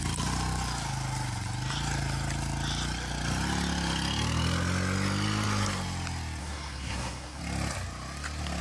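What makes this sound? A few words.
motorcycle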